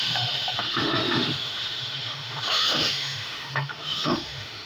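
A wooden spoon stirs a wet ground masala paste into frying chicken in an aluminium pressure cooker. It makes a sloshing, squelching sound over a sizzle that slowly dies down as the wet paste cools the oil. The spoon knocks against the pot several times, loudest about three seconds in.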